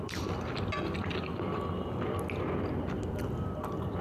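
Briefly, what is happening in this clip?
A person chewing and crunching batter-fried chicken and chow mein noodles.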